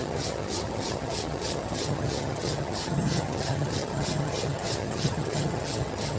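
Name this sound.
spray bottle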